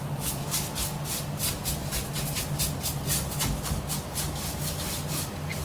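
Bristle brush sweeping dust off the top panel and connector field of a Peavey RQ2310 mixing console, in quick, even, repeated strokes of about four a second.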